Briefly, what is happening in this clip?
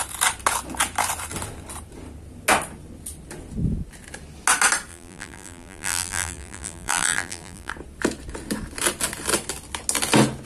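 Plastic toy fruits being cut apart with a toy wooden knife: repeated short, scratchy rips of the hook-and-loop pads that hold the halves together, mixed with light clicks and taps of the plastic pieces being handled.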